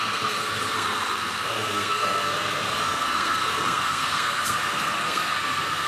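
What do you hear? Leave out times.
H0-scale model trains running on the layout: a steady whir of small electric motors and wheels on track.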